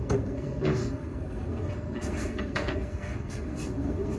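A glass sheet being handled on a worktable: a few sharp clicks and scrapes of glass against the table and tools, over a steady low hum.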